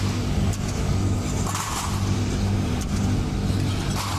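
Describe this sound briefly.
Light keel roll forming machine running: a steady hum from its electric motors and hydraulic pump.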